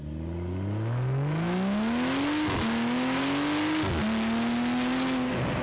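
A car engine accelerating hard through the gears: its pitch climbs, drops sharply at two quick upshifts and climbs again, then breaks into exhaust crackle and pops near the end as the throttle comes off.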